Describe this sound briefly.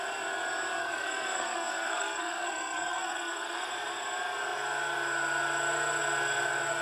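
RC tricopter's electric motors and propellers whining in a hover, with the pitch wavering up and down as the throttle is corrected.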